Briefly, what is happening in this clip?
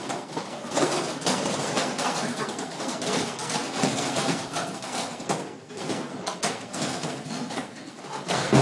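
Galvanized metal trash cans and their lids being handled.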